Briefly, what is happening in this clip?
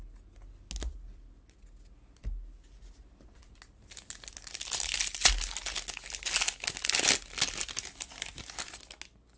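Trading cards being handled, with a few sharp knocks as they are squared up and set down on a table.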